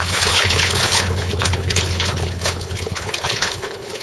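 Hands scooping and crumbling loose compost into a plastic modular seed tray: a dry rustle with many small patters and ticks, growing fainter toward the end. A low steady hum sits underneath and stops just before the end.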